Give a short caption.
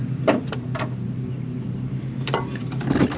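Hand tools and metal parts under a truck's front suspension.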